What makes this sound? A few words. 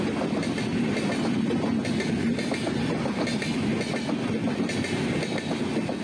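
passenger train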